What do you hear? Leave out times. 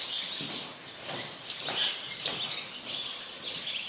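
Small birds chirping continuously, many overlapping chirps.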